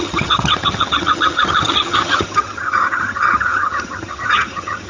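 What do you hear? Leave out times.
Chukar partridges calling in fast runs of repeated clucking notes, several birds overlapping.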